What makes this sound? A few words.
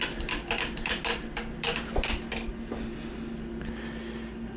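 metal clinking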